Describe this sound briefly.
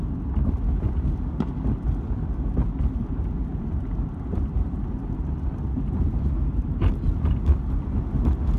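Car driving on a road, heard from inside the cabin: a steady low rumble of engine and tyres, with a few faint knocks.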